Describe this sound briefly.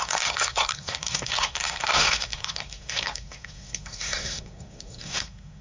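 Plastic wrapper of a hockey card pack being torn open and crinkled by hand.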